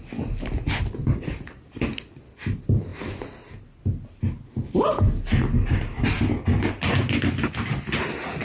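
Puppy making a short whimper about four and a half seconds in, over scattered rustling and knocks of movement on a quilted mat.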